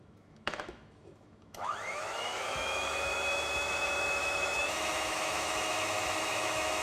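Softry handheld electric mixer starting up with a rising whine about one and a half seconds in, then running steadily as its beaters whip egg whites and sugar into meringue in a stainless steel bowl; its pitch shifts once about four and a half seconds in. A short click comes about half a second in, before the motor starts.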